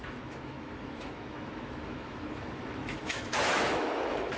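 Gunshots at a shooting range: a few sharp cracks, then a much louder shot about three and a half seconds in whose sound echoes and fades over about a second.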